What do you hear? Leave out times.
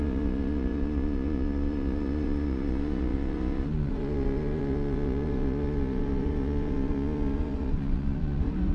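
Honda VFR750F RC36's 90-degree V4 engine pulling on the move, its pitch climbing slowly under steady throttle.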